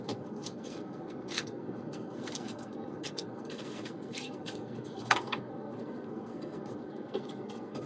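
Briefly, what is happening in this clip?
Small objects clicking and clattering on a desk as nail supplies are handled and put away.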